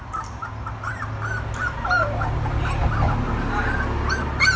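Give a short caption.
Puppies whimpering.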